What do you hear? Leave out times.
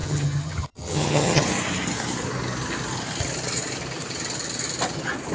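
Motorcycle tricycle engine running while riding in its sidecar, with road noise.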